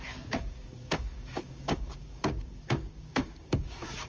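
Plastic door-sill trim panel being tapped down so its push-in clips seat in their holes: a series of sharp taps, about two a second.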